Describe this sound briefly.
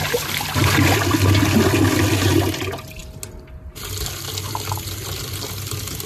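Water running from a tap into a sink.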